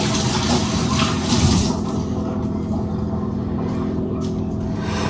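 Kitchen sink tap running, shut off about one and a half seconds in.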